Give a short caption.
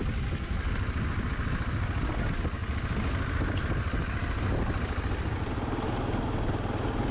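Husqvarna 701 enduro motorcycle's single-cylinder engine running steadily as the bike is ridden along a dirt and gravel trail.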